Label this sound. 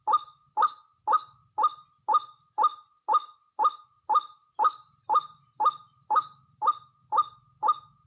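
waterhen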